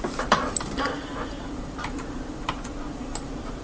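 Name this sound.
computer mouse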